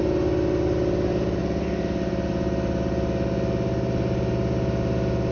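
Steady mechanical hum from a stationary Hankyu train's onboard equipment, standing at the platform with its doors open. Near the end the hum cuts off and a burst of hiss begins.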